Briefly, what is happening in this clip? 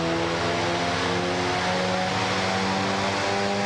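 Cupra Leon ST 290's turbocharged 2.0-litre four-cylinder, with a modified stock exhaust and an aftermarket VWR intake, pulling at full load on a rolling-road dyno.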